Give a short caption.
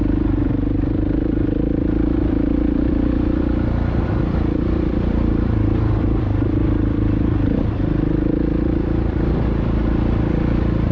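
KTM 690 Enduro R's single-cylinder engine running at steady riding revs on the move, with brief rises and dips in pitch as the throttle changes.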